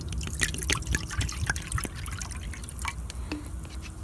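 Water being poured out of a canteen into a metal mess-kit pot, with quick irregular splashes and drips that thin out near the end.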